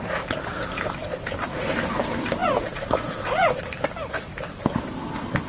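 Newborn bull terrier puppies giving a few faint, thin squeaks, two clearest around the middle, with a few soft clicks.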